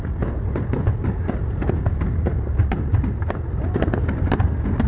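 Fireworks going off: a fast, dense run of sharp crackles and pops over continuous low booming from the bursting shells.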